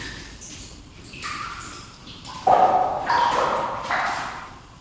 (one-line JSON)
{"title": "Aumetz, France - A dam into the mine", "date": "2016-03-20 10:15:00", "description": "In an abandoned iron underground mine, sounds of the drops falling into a gigantic water pool.", "latitude": "49.43", "longitude": "5.95", "altitude": "398", "timezone": "Europe/Paris"}